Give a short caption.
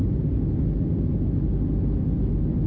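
In-flight cabin noise of an Airbus A320-214: a steady, even low rumble of airflow and its CFM56 engines, heard at a window seat behind the wing.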